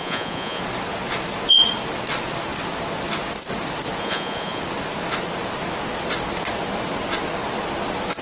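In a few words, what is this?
parrotlet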